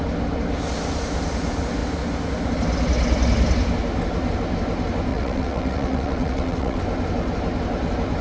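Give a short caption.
A train at a station platform, running with a steady mechanical hum.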